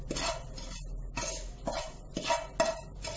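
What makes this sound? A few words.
spatula scraping pan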